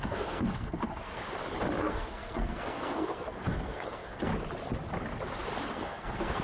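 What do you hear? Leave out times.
Sea water splashing and lapping against a kayak in irregular sharp splashes, with wind buffeting the microphone.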